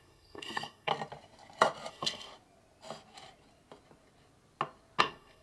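An upturned rice-filled bowl knocking and clinking against a clay dish as the packed rice is tapped loose and turned out as a mould. It gives a run of knocks and scrapes, then single sharp taps, the loudest a little after four and a half seconds in.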